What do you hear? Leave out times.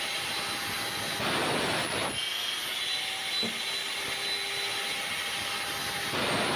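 Electric mitre saw running with a steady whine, its blade cutting aluminium angle.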